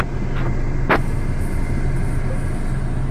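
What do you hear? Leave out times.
A car driving along an expressway, heard from inside the cabin: a steady low rumble of engine and tyre noise.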